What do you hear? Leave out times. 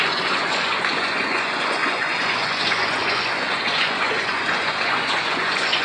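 Heavy rain falling, with rainwater running fast along a concrete drain channel: a steady rushing hiss, with a few short sharp taps from drops.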